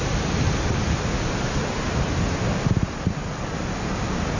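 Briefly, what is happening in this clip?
Steady rushing of a waterfall's water pouring over rocks.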